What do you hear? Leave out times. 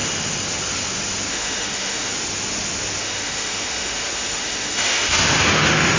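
Fully hydraulic 450 kJ die forging hammer striking hot steel.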